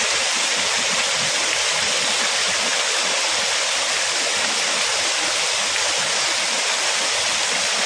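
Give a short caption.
Water rushing steadily through an open sluice gate and splashing over a low concrete weir into a small canal: a continuous, even rush with no pauses.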